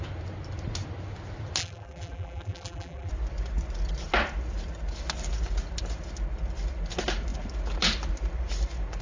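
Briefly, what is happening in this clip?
Wood fire crackling, with irregular sharp clicks and a few louder pops, over a low steady rumble.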